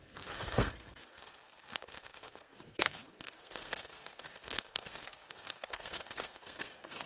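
Plastic courier bag and bubble-wrap packaging crinkling and rustling as a parcel is unwrapped by hand, with irregular sharp crackles and taps, the loudest about a second and two and a half seconds in.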